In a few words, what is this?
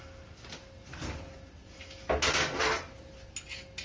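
drill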